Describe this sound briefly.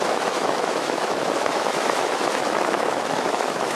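Steady rush of wind and road noise over a roof-mounted camcorder's microphone at highway speed, a rough crackling hiss that holds level throughout.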